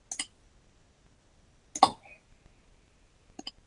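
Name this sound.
computer mouse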